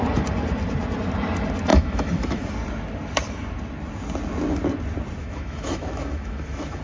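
A sharp snap about one and a half seconds in, with a smaller click about a second and a half later, as the plastic A-pillar trim is pulled away from its retaining clips. Faint ticks of handling run between them.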